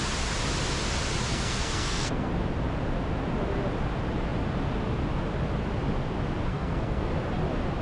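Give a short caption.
Iguazu Falls waterfall pouring: a steady, loud rush of falling water.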